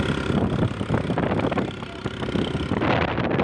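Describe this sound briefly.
A motor vehicle's engine running steadily under a constant wash of road and wind noise while driving.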